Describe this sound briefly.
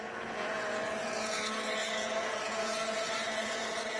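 Race car engines passing on a road circuit, in two long waves of accelerating cars whose engine pitch rises slowly.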